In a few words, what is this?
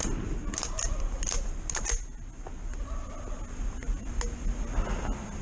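shotgun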